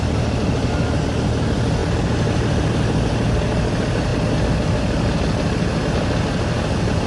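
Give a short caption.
Barge diesel engine running steadily with a low, even drone.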